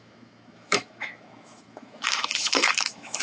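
Crinkling of a trading-card pack's wrapper as it is picked up and handled, a cluster of crackles starting a little over halfway through, after a couple of faint clicks.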